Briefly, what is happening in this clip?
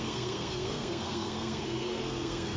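Dirt late model race cars' V8 engines running hard around the track, a loud steady drone whose pitch wavers up and down as the cars accelerate and lift.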